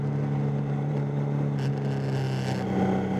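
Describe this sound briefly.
Triumph Tiger 800's three-cylinder engine running under way through a run of bends, its note holding steady for stretches and several times dropping and climbing again, over road and wind noise.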